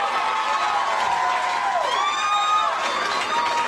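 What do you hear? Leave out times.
Audience applauding and cheering after a spoken-word poem, with repeated whistles that rise and fall in pitch over the clapping.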